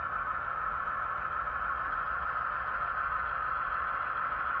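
HO scale model diesel locomotive running along the layout track: a steady, even running sound without breaks, growing slightly louder.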